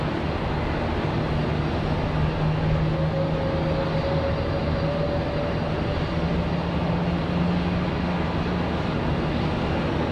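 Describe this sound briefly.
Jet airliner engines running loud and steady.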